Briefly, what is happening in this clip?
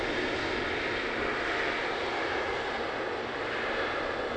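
Boeing 777F freighter's twin GE90 turbofan engines running as the aircraft turns onto the runway: a steady jet noise with a faint high whine.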